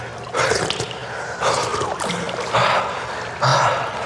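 Two swimmers in a pool splashing and breathing hard, with short gasps and splashes coming in bursts about once a second.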